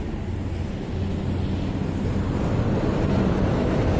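Steady wind noise buffeting the microphone, mixed with the wash of surf from the sea.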